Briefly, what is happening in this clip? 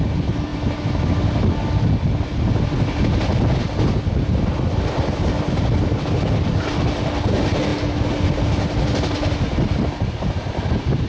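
Duronto Express LHB coaches running at speed, heard from an open coach doorway: a steady heavy rumble of wheels on rail with wind buffeting. A steady horn tone from the locomotive up ahead sounds faintly in several long blasts.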